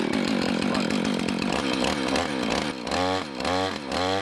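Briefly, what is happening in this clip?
A two-stroke Husqvarna chainsaw runs with its chain binding in the bar, where burred drive links won't seat.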